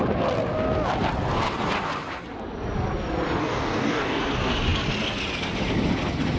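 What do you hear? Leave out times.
Jet aircraft flying overhead.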